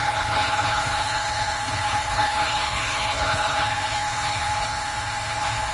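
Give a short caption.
Electric hair clipper running steadily, buzzing as it cuts short hair in a taper.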